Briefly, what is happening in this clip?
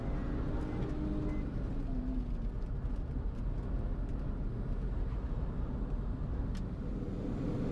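Race cars passing on a circuit heard from trackside, their engines revving up and down through the gears.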